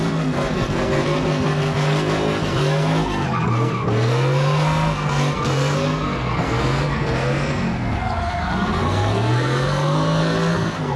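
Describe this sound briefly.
A car spinning donuts: tyres screech continuously while the engine is held at high revs.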